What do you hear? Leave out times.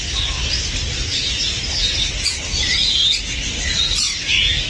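Captive parrots and parakeets chirping and squawking, many short high calls overlapping, over a low rumble.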